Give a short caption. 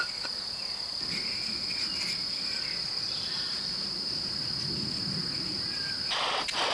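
Insects droning steadily at one high pitch.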